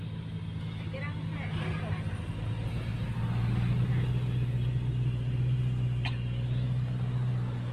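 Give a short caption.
Car engine and road noise heard inside the cabin of a moving car.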